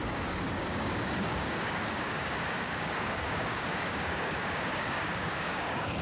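Tohoku Shinkansen E5 series train passing through a station at high speed without stopping: a loud, steady rushing noise, its hiss thinning near the end.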